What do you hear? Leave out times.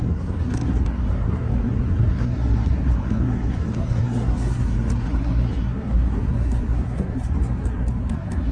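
A steady low mechanical hum runs throughout.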